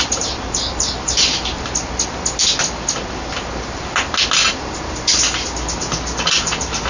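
Hands scraping and tapping on a metal wall plate held against the wall, with a few louder scratches about one and a half seconds in, past the four-second mark, and near the end, over a run of faint, rapid high clicks.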